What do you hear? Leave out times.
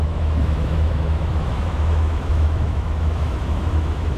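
Twin outboard engines running steadily as the boat cruises at speed, a continuous low hum mixed with wind and rushing water.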